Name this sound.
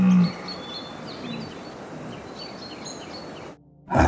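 tiger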